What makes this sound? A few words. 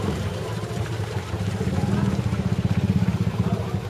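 crowd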